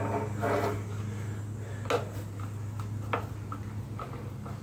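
A hand screwdriver driving a screw into a Grass Flap deflector plate: scratchy turning in the first second, then one sharp click about two seconds in and several lighter ticks after. A steady low hum runs underneath.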